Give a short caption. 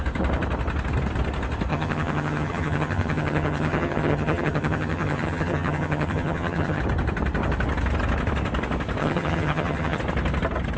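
Fishing boat's engine running steadily under way, a dense rapid low pulsing, with water rushing past the hull.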